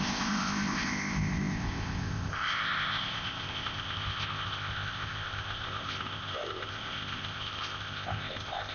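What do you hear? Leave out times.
Kubota MU5501 tractor's four-cylinder diesel engine running as the tractor moves.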